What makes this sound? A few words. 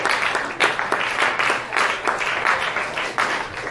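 audience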